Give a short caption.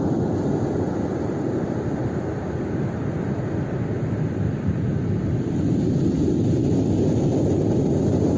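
Stormy sea surf.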